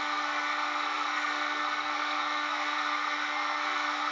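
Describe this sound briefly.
Electric heat gun running steadily, its fan blowing hot air as an even rushing noise with a constant hum, shrinking sealant-lined heat-shrink tubing over a soldered wire splice.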